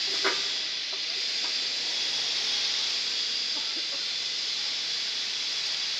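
Steady hiss, with one sharp click about half a second in and a few faint taps after it, as a camshaft is turned by hand in the bearing saddles of a six-cylinder cylinder head.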